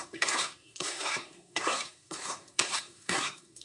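Metal ladle stirring and scraping thick gram-flour and sugar-syrup batter around a metal kadai, in quick repeated strokes about two to three a second.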